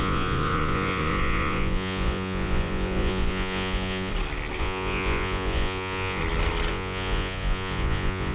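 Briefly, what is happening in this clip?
Motorcycle engine heard from the rider's own bike at speed, accelerating: its pitch climbs and drops back at each gear change, several times.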